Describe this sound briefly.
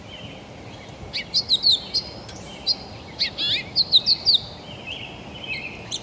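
Small songbirds chirping, many short, sharp high calls coming in quick runs, over a faint steady background hiss.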